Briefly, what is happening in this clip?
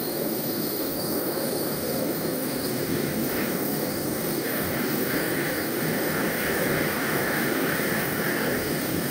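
Small butane gas torch hissing steadily as its flame heats a brass joint to flow the solder.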